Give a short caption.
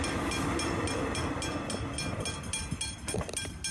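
Level-crossing bells ringing in rapid, even strikes over the rumble of a passing X'Trapolis electric suburban train.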